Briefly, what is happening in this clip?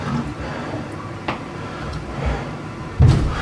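Bathroom sink tap running steadily.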